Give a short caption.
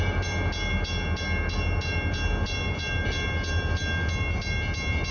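Federal Signal mechanical crossing bells ringing in a fast, steady rhythm while a freight train of tank cars and covered hoppers rolls through the crossing, its wheels running over the rails underneath.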